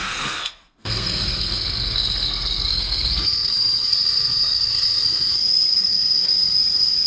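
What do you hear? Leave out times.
Cordless drill boring holes through an aluminium spar web and wing-root attachment bracket, running in several bursts with short stops between.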